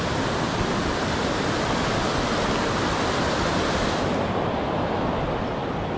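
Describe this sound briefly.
Steady rushing water of a mountain stream.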